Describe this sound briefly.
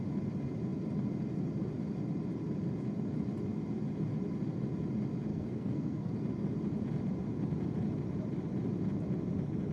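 Steady cabin roar of a Boeing 747-8 heard from a window seat: its four GEnx engines and the airflow over the wing, with the flaps extended for approach. A faint steady whine runs over the roar.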